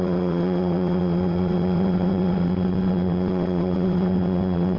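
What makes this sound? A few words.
model airplane motor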